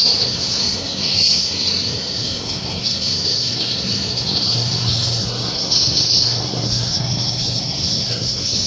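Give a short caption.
Birds chirping continuously: a dense chorus of short, high chirps overlapping one another, a little louder in places.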